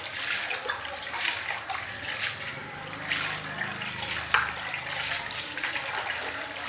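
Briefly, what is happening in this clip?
Hands swishing and squeezing shredded carrots in a plastic basin of water, with small splashes and trickles.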